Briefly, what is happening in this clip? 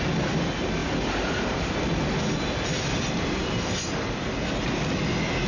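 Freight train of enclosed autorack cars rolling past at close range: a steady rumble of steel wheels on the rails with clickety-clack, and a faint high wheel squeal now and then.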